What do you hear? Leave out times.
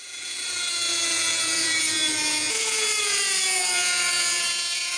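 Small handheld rotary tool with a thin cut-off disc spinning at high speed and grinding along a rusted steel kukri blade: a high whine whose pitch sags a little as the disc bites.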